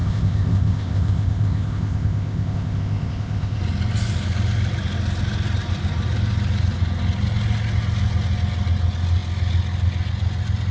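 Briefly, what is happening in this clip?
Canadian Pacific freight train passing: the diesel locomotives' engines build to a loud, steady low drone as they come by, which carries on as the freight cars roll past.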